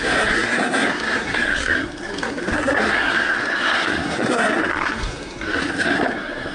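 Bicycle freewheel ratcheting with a steady, fast ticking as the bike coasts.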